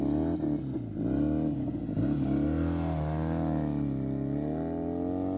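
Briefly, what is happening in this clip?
Benelli TNT 300 parallel-twin motorcycle with an aftermarket Akrapovic exhaust, revving up and down as it rides. The engine note rises and falls in pitch several times, swells in one long sweep as the bike passes close.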